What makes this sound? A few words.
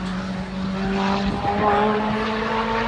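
car engine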